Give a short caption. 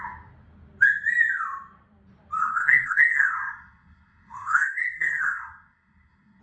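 African grey parrot whistling.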